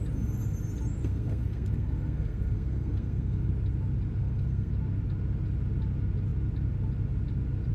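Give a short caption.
Semi-truck diesel engine idling, a steady low rumble heard inside the cab.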